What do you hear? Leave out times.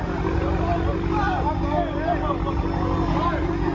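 Dodge Challenger's engine idling, a steady low rumble, under the chatter and shouts of a surrounding crowd.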